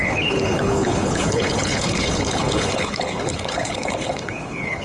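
Red wine poured from a bottle into a stemmed wine glass: a faint liquid trickle.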